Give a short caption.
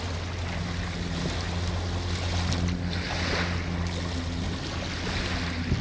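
A boat engine running steadily with a low, even hum, over the wash of river waves and wind on the microphone.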